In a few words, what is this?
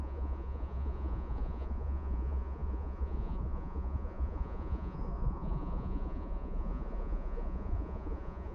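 car interior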